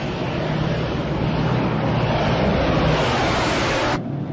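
Tank engines roaring as tanks pass close by, the noise growing louder and then cutting off abruptly about four seconds in, leaving a quieter engine behind.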